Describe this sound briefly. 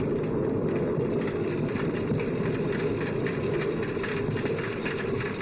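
Storm wind blowing steadily as an even, unbroken rush with no distinct thunderclaps, on an old, hissy film soundtrack.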